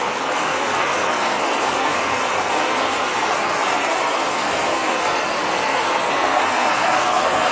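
Steady rushing noise of airflow and jet engines in flight, heard aboard an aerial refueling tanker.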